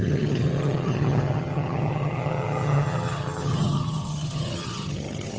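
Small dirt bike engine running at a steady high pitch, then dropping in pitch about three and a half seconds in as the throttle is eased off.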